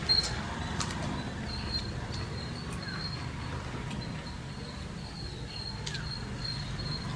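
Wet chewing and mouth clicks of people eating rice and curry by hand, with a sharp click about half a second in. Under it run a steady low hum and a continuous high-pitched warbling chirp.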